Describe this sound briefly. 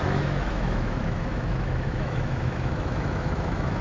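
Congested street traffic.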